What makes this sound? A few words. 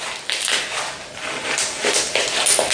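slime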